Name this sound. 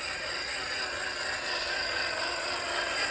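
RC car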